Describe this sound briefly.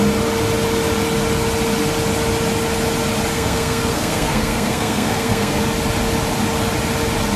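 Garrett TPE331-6 turboprop engine running steadily at about 65% rpm: a loud, steady whine with a lower hum beneath it, over a broad rush that holds level throughout.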